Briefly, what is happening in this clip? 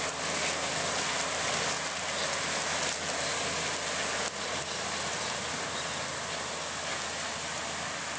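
A tractor engine running steadily while towing an 80 ft end-tow implement, with a continual clatter and rattle from the implement.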